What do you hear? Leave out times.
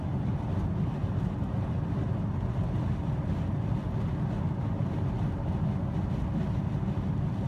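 Steady road noise inside a car cabin at highway speed: a constant low rumble of tyres and engine.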